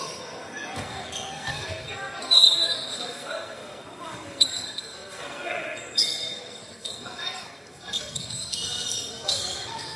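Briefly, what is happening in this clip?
Basketball being dribbled and bounced on a hardwood gym floor during play, with players and spectators calling out, all echoing in the large hall.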